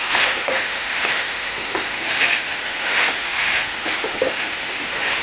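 Chunks of meat sizzling as they fry in oil in a stainless steel pan, with a slotted metal spoon scraping and clinking against the pan now and then as they are stirred.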